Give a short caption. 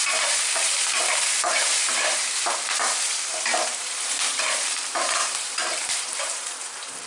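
Ghee sizzling in a nonstick kadai with green chillies, dried red chillies and panch phoron, stirred with a spatula.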